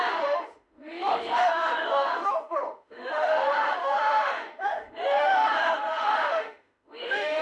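A group of voices chanting a short phrase together in unison, over and over: about five phrases of roughly two seconds each, with brief pauses between them.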